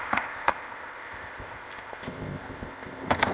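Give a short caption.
Single-speed bicycle rolling across a street and onto brick paving, with steady tyre and wind noise.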